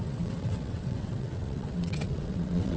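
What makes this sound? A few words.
vehicle engine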